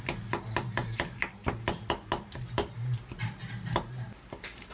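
Wooden spoon mashing steamed kabocha squash in a glass bowl: a quick run of sharp taps, about four or five a second, thinning out to a few scattered taps in the second half.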